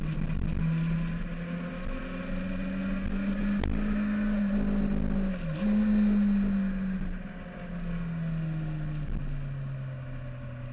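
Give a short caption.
A Mini's engine running hard on track, heard from on board the car.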